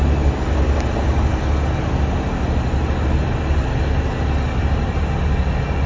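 Heavy diesel truck engine idling steadily with a low rumble.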